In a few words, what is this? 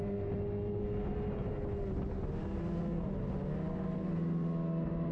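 outboard motor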